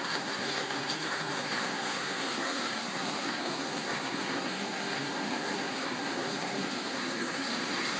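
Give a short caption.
Sodick AP500 wire-type EDM machine running.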